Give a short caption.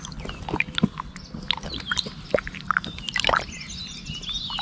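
Small splashes and drips of water close to the microphone as a largemouth bass is held at the surface and released.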